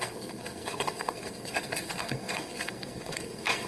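Light taps and clicks of laser-cut MDF pieces being pressed by hand and seated into their slots, with two sharper clicks near the end.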